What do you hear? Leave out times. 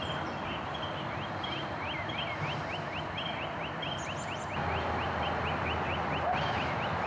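Outdoor ambience: a steady hum like distant traffic.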